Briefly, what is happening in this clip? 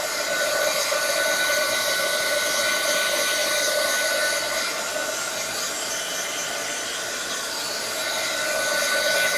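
A handheld blow dryer running steadily with an even airy rush and a faint high whine, drying wet acrylic paint and sprinkled water dots on a journal page.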